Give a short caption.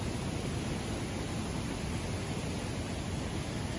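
Flood-swollen mountain creek rushing as white water through a narrow rock gorge.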